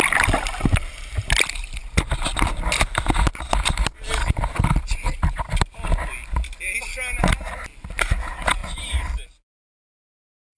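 Sea water sloshing and gurgling around a GoPro camera's waterproof housing as it dips in and out of the surface, with many sharp knocks and a low rumble. The sound cuts off abruptly about half a second before the end.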